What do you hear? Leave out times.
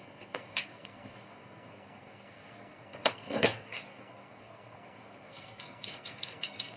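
Large tailor's shears cutting through fabric.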